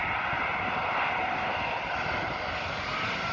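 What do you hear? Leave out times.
Airbus A380-841's four Rolls-Royce Trent 970 engines on final approach as the airliner passes low overhead.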